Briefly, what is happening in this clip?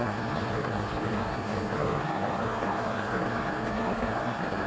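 Steady engine drone with an even rushing noise and a low hum, unchanging throughout.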